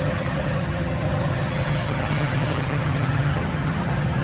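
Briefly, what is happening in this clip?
Canadian National diesel locomotive engine idling just after start-up.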